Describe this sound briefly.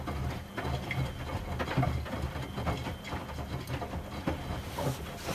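Miele front-loading washing machine drum turning: the drive motor hums and the wet laundry tumbles and sloshes in the water, with irregular splashes and soft knocks.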